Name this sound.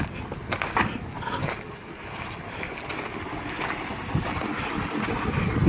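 wind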